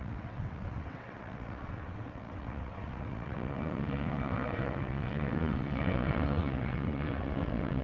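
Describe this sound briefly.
Jet engines of taxiing airliners running.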